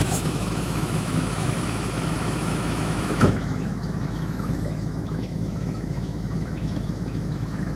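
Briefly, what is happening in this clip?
Samsung Bespoke dishwasher running its prewash, heard with the microphone held close to it.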